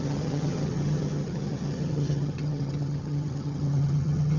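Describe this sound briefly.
Car engine heard from inside the cabin while lapping a circuit.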